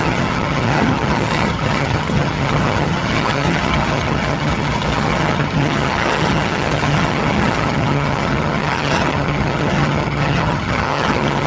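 Heavy rain and wind beating on a car in slow traffic, heard from inside the car, with a steady rushing that swells louder in brief gusts every couple of seconds.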